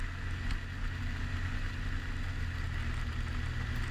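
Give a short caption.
Yamaha Sidewinder snowmobile's turbocharged three-cylinder four-stroke engine running under way, a loud, steady low drone whose pitch rises and falls gently with the throttle.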